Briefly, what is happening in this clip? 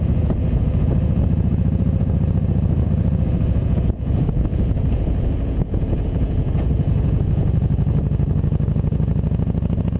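Kawasaki Vulcan 1700 Voyager's V-twin engine running at cruising speed, heard from the motorcycle itself with wind noise.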